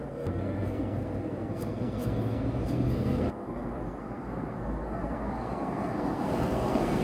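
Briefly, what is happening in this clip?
Road traffic at an intersection heard from inside a parked car.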